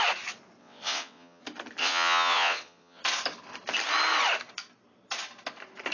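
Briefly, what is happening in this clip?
Milwaukee M18 cordless impact driver running in about a dozen short bursts, its pitch gliding in each, as it backs out the bolts of a quick-change differential's rear gear cover one after another.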